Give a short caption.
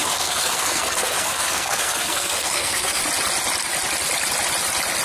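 Shallow water rushing and splashing over ground right at the microphone: a loud, steady gush.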